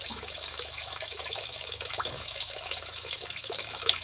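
Water running steadily from a hose into a fish pond, a continuous splashing trickle with small drips.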